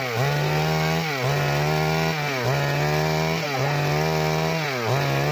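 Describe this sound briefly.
STIHL chainsaw running at high revs while rip-cutting a log lengthwise into planks.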